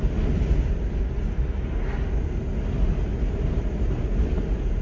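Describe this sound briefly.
Steady engine and tyre rumble of a moving car, heard from inside the cabin.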